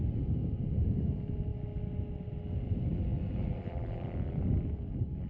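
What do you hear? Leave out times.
SAB Goblin 500 electric RC helicopter in flight.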